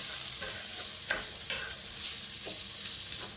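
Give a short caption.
Onions, curry leaves and dried red chillies sizzling in hot oil in a nonstick pan, stirred with a wooden spatula that scrapes and taps against the pan.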